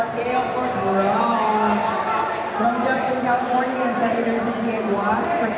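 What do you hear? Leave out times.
Background voices: several people talking at once in a crowded hall, with no clear words.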